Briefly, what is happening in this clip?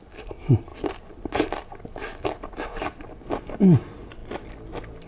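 Close-miked mouth sounds of eating boiled papaya stems and leaves in peanut sauce: irregular wet chewing and smacking.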